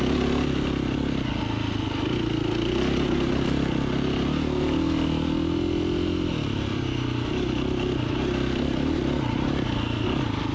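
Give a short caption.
Dirt bike engine being ridden off-road, its pitch rising and falling all through as the throttle is opened and closed.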